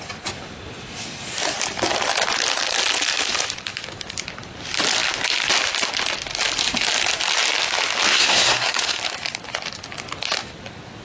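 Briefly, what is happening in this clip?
A cardboard case being opened by hand, with sharp snaps and rips.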